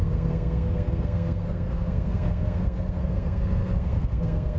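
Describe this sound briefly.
Mazda MX-5 Mk1's four-cylinder engine running hard on track. Its note climbs slowly and changes pitch abruptly several times.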